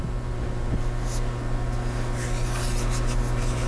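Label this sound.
electrical hum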